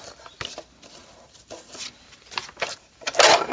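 A sheet of stiff, textured handmade paper being slid and squared up on a Ranger deckle-edge paper trimmer, with soft rustles and light taps. A louder, short scrape-and-clack comes about three seconds in.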